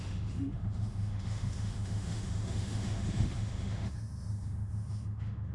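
An engine running steadily with a low hum, with a hiss over it that stops about four seconds in and a short knock at the very start.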